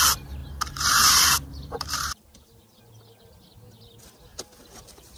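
Aerosol no-rinse coil cleaner sprayed onto RV air-conditioner coils in two short hissing bursts over a low rumble. The sound then drops to near silence about two seconds in.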